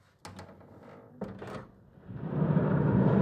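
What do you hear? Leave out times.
A few sharp knocks.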